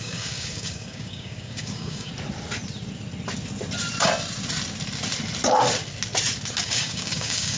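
Stainless-steel plate clanking against a clay stove: a sharp strike about four seconds in and a second, ringing one a second and a half later, with smaller knocks after. Banana leaf rustles as it is handled.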